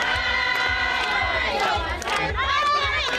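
A crowd of women cheering and singing out in high voices, many voices at once and loud throughout.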